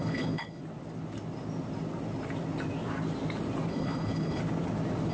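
Steady low hum and hiss of room noise, picked up by a phone's built-in microphone with the external mic unplugged. A sharp click comes a little under half a second in, after which the noise drops and slowly swells back. A few faint clicks follow as a wooden spoon goes into the bowl.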